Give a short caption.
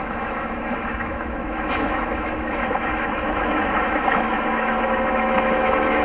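Motorboat engine running steadily while towing a water skier.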